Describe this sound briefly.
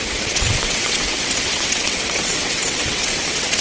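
Steady rain: an even hiss with scattered drops ticking.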